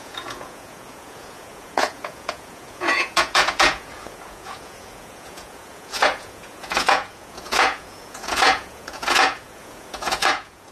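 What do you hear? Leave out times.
Kitchen knife cutting an onion on a plastic cutting board.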